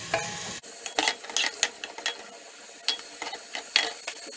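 A spatula stirring onion rings frying in oil in a metal pressure-cooker pot: irregular scrapes and taps of the spatula against the pot over a faint sizzle.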